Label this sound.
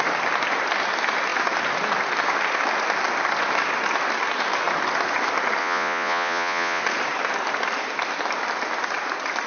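applause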